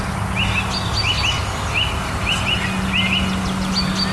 Kastre retirement centre, Estonia, birds in the park
starlings, birds, park, spring